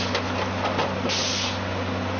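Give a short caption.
Circle sawmill at work sawing cross ties: over a steady low machinery drone.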